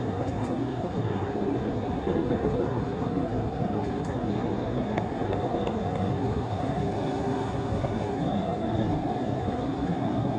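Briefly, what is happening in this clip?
Railway works train, a locomotive pushing loaded flat wagons, rolling slowly along the track. A steady whine runs throughout.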